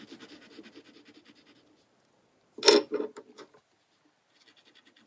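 Pencil scratching faintly on a paper tile in quick short strokes as the edges of small drawn shapes are shaded with graphite. About three seconds in there is a short knock followed by a couple of lighter ticks, and then faint scratching starts again.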